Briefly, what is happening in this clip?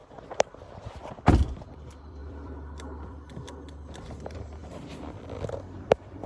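Knocks and clicks from a phone being handled as people move about inside a car.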